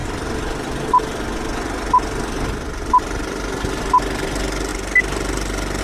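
Film-leader countdown beeps: five short, identical beeps a second apart, then a single higher-pitched beep, over a steady hiss.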